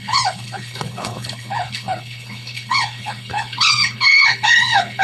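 Young German Shepherd puppies whimpering and squealing for food: a string of short, high cries that each rise and fall in pitch, coming thicker and louder about three and a half seconds in.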